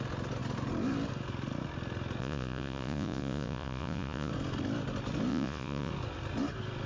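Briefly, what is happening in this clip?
KTM 250 dirt bike engine heard from on the bike, running continuously with the revs rising and falling as the rider works the throttle along the trail.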